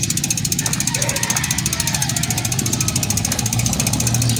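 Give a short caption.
Bicycle freewheel ratchet ticking rapidly and steadily as the rider coasts, over a low rumble of tyres on the road.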